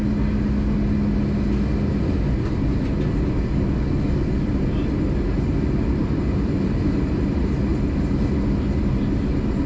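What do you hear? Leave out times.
Airbus A320 cabin noise in flight: a steady low rumble of engines and airflow with a constant hum.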